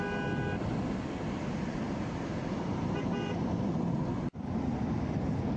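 Steady road noise of a car driving, with a vehicle horn sounding for about half a second near the start and again briefly about two and a half seconds in. The sound drops out for an instant about four seconds in.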